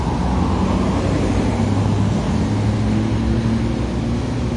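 Steady low rumble of street traffic, with a faint engine hum underneath.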